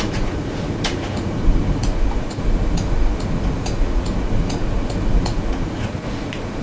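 Light, irregular clicking of a computer mouse, about two or three clicks a second.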